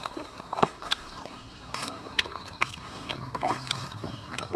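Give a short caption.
Close-up wet chewing and lip smacking while eating ripe jackfruit, with irregular sharp clicks as the sticky flesh is pulled apart by hand.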